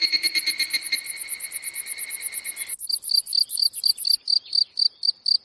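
Insects chirping: a fast, continuous trill that cuts off about two and a half seconds in, followed by evenly spaced high chirps, about three a second.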